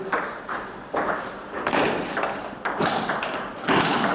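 Table-tennis ball struck back and forth between rubber bats and bouncing on the table in a serve and rally: a run of sharp clicks about every half second to a second, with hall echo.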